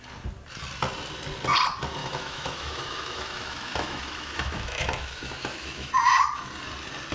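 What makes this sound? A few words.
squeak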